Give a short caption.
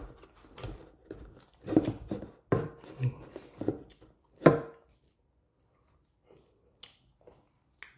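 Close-miked chewing and eating noises of a man eating amala with banga soup and fish by hand.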